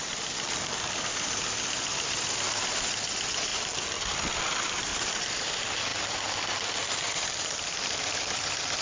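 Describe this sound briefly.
Aster Gauge One live-steam 'Battle of Britain' class model locomotive running with a 17-coach train: a steady rushing, rattling running noise that swells and eases as the train moves past.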